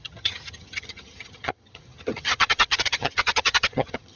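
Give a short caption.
Small parts of a power tool being handled, with scattered clicks and clatter.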